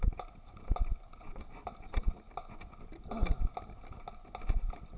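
Irregular dull thuds of hooves and footsteps on soft paddock ground, a horse walking close by.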